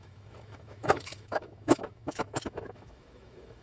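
A series of short knocks and clicks from the parts of a small wooden box and metal bar clamps being handled on a workbench during a glue-up. The sharpest knock comes right at the start, with a cluster about a second in and a few more before three seconds.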